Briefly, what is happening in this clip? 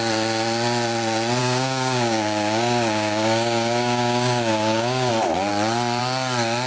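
Two-stroke gasoline chainsaw cutting through a coconut palm stump. It starts at high revs.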